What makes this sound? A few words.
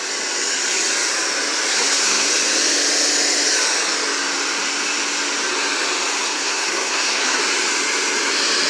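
hair dryer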